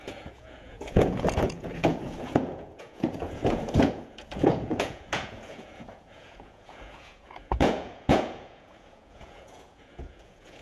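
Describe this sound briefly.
Airsoft gunfire.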